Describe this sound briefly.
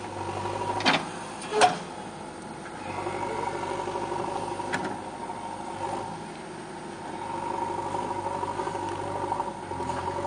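JCB backhoe loader's diesel engine running as the backhoe digs around a tree stump, its level rising and falling with the work.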